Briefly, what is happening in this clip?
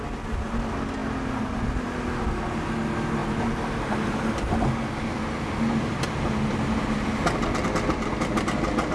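Car engine accelerating.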